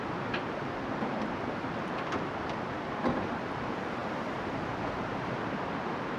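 Metal storage slide under a trailer's rooftop tent platform being unlatched and pulled out: a few light clicks and one sharp clack about two and a half seconds in, over a steady wind hiss.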